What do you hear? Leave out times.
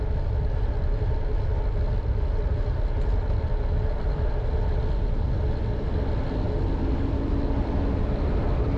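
Street traffic heard from a moving bicycle: a steady low rumble of wind on the microphone under the steady hum of nearby motor vehicles.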